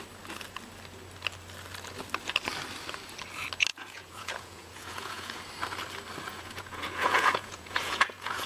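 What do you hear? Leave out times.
Baby tortoises shuffling on cardboard strewn with dry hay: scattered rustling, crinkling and small scratches and clicks.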